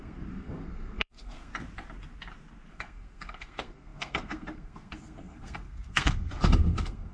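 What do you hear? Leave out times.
A cabin door lock and handle being worked by hand: many small, irregular clicks and rattles.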